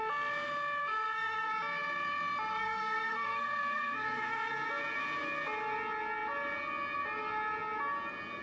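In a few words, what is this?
fire engine siren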